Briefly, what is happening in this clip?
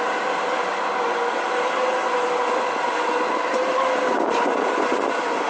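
The SLJ900/32 mobile bridge erecting machine running as it retracts, a steady machine drone whose pitch wavers slightly up and down.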